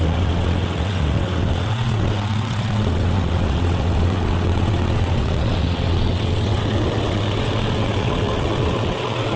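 John Deere tractor's diesel engine running steadily, heard up close from the driver's seat as the tractor drives through a flooded, muddy paddy.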